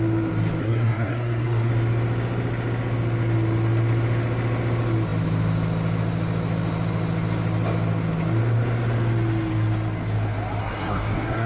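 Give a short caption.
Tractor engine running steadily under load, pulling a PTO-driven Gehl 1475 round baler as it picks up and rolls hay.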